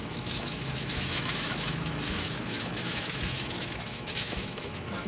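Aluminium foil crinkling and rustling in irregular bursts as it is handled and folded by hand around a boiled potato.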